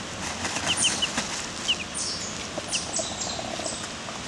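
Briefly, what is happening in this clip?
Hens dust bathing: scratchy rustling and wing fluttering in dry dirt, with a few faint short chirps.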